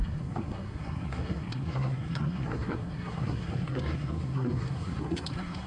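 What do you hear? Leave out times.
Small fishing boat sitting on the water: a low steady hum with a faint tone, and light scattered knocks against the hull.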